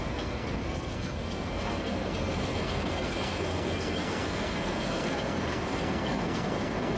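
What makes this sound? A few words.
freight train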